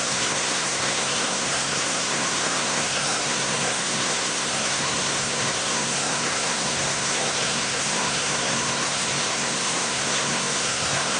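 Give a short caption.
Steady rushing and splashing of a small waterfall cascading over rocks.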